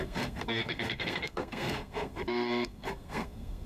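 Sped-up sound of a robot arm and electrical vacuum gripper at work: rapid clicking and whirring in quick clusters, with a short steady buzz about two and a half seconds in.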